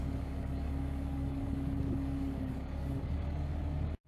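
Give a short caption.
Caterpillar C7 inline-six turbo diesel of a 2005 GMC C7500 bucket truck running, its engine speed stepping up and down several times.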